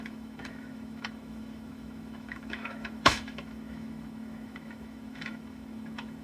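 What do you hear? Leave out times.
Magpul MOE SL polymer carbine stock being handled and worked onto a rifle's buffer tube.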